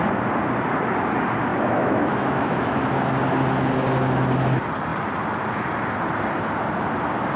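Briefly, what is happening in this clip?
Outdoor ambience: a steady rush of distant traffic.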